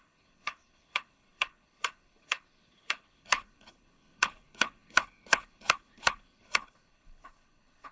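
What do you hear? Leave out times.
Boiled chicken eggs being cracked on a hard tray.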